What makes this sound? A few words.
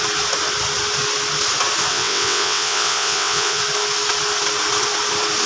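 mechanical hum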